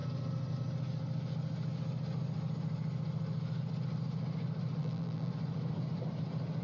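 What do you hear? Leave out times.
Class 68 diesel-electric locomotive's engine working with a steady low drone as it pulls a rake of coaches past.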